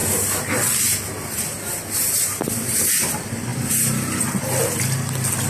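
Clothes being dropped by the handful into a top-loading washing machine tub half full of soapy water: a series of short soft swishes of fabric and water, with one sharp knock near the middle.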